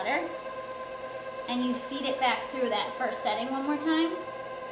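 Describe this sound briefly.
A woman talking over a steady, faint hum.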